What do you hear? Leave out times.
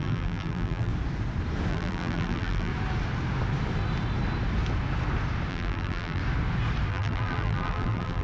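Steady low rumble of open-air city ambience: wind buffeting the microphone over the hum of distant traffic.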